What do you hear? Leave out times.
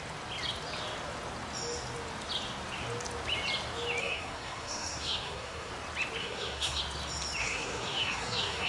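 Garden birds chirping on and off over steady outdoor background noise.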